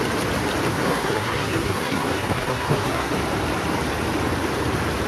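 Steady rushing of a fast-flowing stream in flood, an even wash of water noise.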